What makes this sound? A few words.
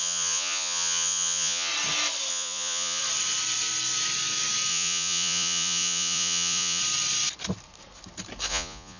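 angle grinder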